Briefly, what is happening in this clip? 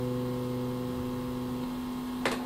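Acoustic guitar notes ringing on and slowly fading away.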